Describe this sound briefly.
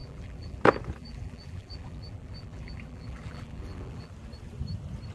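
Freshwater clams dropped one at a time into a plastic basin while gathering them from shallow water.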